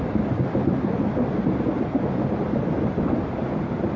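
Storm-swollen creek rushing in a steady low roar.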